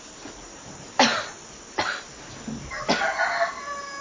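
A sick woman coughing three times, about a second apart, then a rooster crowing starting near the end.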